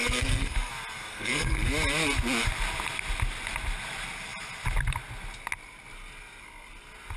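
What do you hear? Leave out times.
1996 Honda CR250's single-cylinder two-stroke engine, heard on board while riding: it revs up hard in several long bursts, pitch sweeping up and down, and drops back off the throttle in between. Short knocks from the bike running over the rough dirt track.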